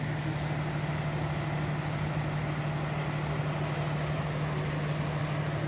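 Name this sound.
traffic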